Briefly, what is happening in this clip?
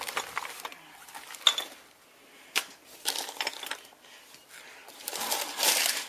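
Rummaging in a fabric backpack full of dug-up old glass bottles: the bag rustles, with scattered sharp clinks and knocks of glass against glass.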